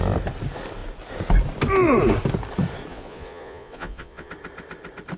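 Starter solenoid of a Nissan 4x4 pickup clicking rapidly, about seven clicks a second, as the key is turned: the battery is too dead to crank the engine. Earlier, a man's voice slides briefly down in pitch.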